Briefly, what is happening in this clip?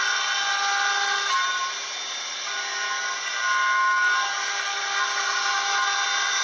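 A 5-axis CNC machine's spindle whining steadily as its tapered cutter carves a relief into katsura wood.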